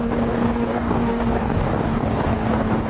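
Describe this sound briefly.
Suzuki GSX sportbike engine holding a steady drone at cruising speed, under heavy wind rush buffeting the microphone.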